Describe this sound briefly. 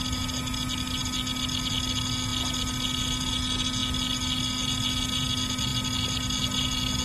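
Navac 4 CFM cordless vacuum pump running with a steady hum while pulling a deep finishing vacuum, at about 390 microns, on an air-conditioning system's lines.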